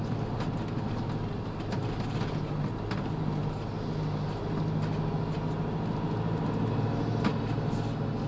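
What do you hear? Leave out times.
Motorhome driving along a road, its engine running with a steady low drone and road noise, heard from inside the cab.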